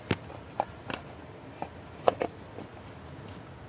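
Scattered light clicks and taps, about half a dozen over the few seconds, over a faint steady background: handling noise of hands and phone moving around an old truck's engine bay.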